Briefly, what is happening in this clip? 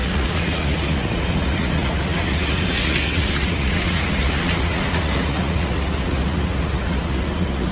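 HO-scale Auto World 4 Gear slot cars running laps on a layout track: a steady electric motor hum and rolling noise.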